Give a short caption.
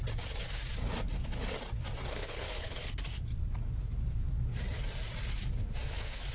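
Fine dry powder being sifted through a plastic sieve shaken over a plastic basin.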